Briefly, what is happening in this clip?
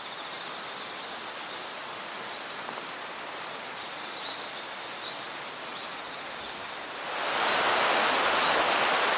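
Running water of a mountain river, a steady rush.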